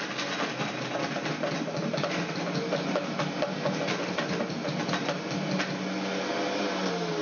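Vitamix high-powered blender running at speed, chopping a load of onion, dates, sun-dried tomatoes and fresh herbs into a coarse pre-mix, with many small clatters of pieces striking the jar. Its motor pitch drops near the end as it winds down.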